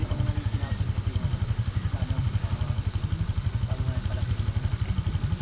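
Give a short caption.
Small motorcycle engine idling steadily, a fast even low putter that holds the same pitch and level throughout.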